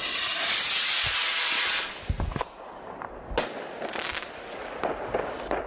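Weco White Devil firework rocket launching with a loud hissing whoosh that lasts about two seconds, followed by sharp firework bangs: a cluster of cracks about two seconds in and one more about a second later.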